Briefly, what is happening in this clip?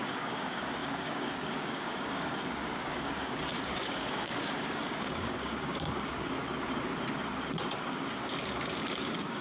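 Sewing machine stitching fabric, running in a couple of longer spells, with several sharp clicks in between.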